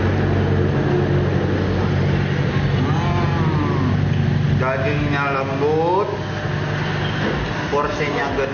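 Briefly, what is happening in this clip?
A steady low mechanical hum, like a running motor, under intermittent voices.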